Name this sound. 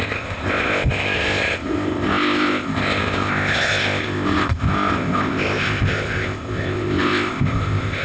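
dirt bike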